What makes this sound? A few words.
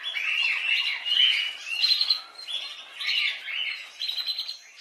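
birds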